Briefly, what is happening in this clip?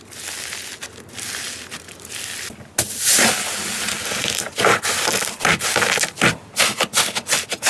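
Slime being worked: foam-bead slime squeezed by hand, a knife slicing through bead-covered slime, and fluffy slime kneaded and pulled apart.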